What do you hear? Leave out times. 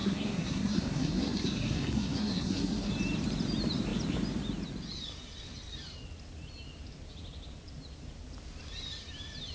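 Small birds chirping and twittering over faint outdoor background noise.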